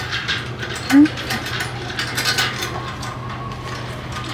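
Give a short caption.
Wobbly chain-hung footbridge with chain-link mesh sides and walkway rattling and clanking irregularly as people walk across it, its hanging chains jangling.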